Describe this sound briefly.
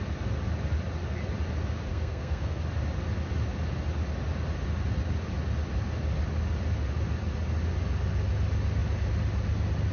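Small single-engine propeller airplane's engine and propeller droning steadily in the cockpit on final approach to a grass strip.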